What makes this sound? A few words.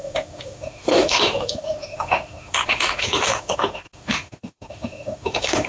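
handling noise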